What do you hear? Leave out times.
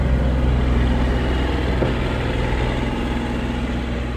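SHERP amphibious off-road vehicle's diesel engine running as it drives across a grass field, the engine note rising and falling.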